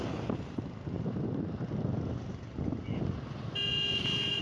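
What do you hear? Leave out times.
Motorcycle running at speed with wind on the microphone and the rumble of a passenger train's coaches running alongside.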